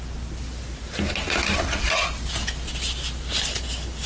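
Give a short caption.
Unboxing handling sounds: light clicks and rustles as a coiled USB-C to Lightning cable is turned over in gloved hands.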